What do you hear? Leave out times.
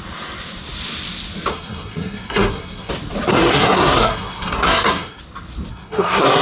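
Noise from a house's front entrance.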